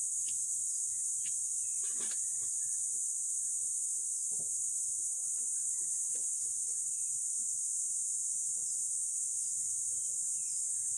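A steady, high-pitched chorus of insects such as crickets or cicadas, with a few faint clicks scattered through it.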